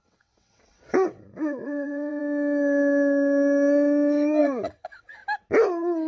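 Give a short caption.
German Shepherd howling: three long howls with short pauses between them, the first wavering up and down in pitch, the next two held steady.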